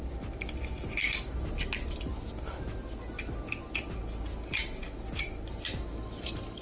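Plastic parts of a snap-together model-kit toy robot being handled and fitted: scattered short clicks and light knocks of plastic on plastic, a pair about a second in and more every second or so.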